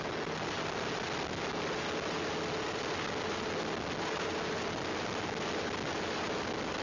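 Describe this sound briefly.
Il-14T's left engine, a Shvetsov ASh-82T fourteen-cylinder radial, running steadily on the ground.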